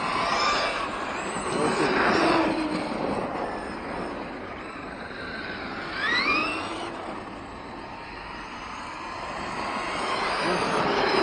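Electric radio-controlled trucks running on a dirt track. The motors whine and rise in pitch as they speed up and pass, loudest about one and a half seconds in and again near the end.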